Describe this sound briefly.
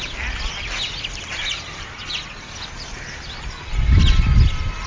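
Small birds chirping in the background.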